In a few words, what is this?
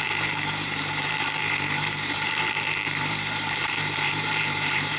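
pump motor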